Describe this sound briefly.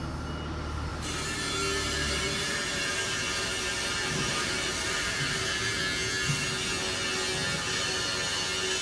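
CNC wood router's spindle running with a steady high whine as its cutter routes a pattern into a board.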